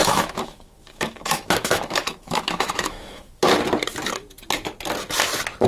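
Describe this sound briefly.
Cardboard backing of a toy blister pack being torn open and the clear plastic blister crinkling as it is pulled apart, in irregular bursts.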